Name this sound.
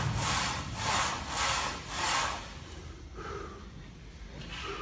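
breathing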